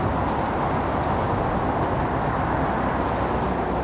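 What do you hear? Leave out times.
Steady street traffic noise, swelling slightly as a car passes close by.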